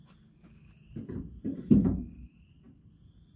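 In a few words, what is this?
animal call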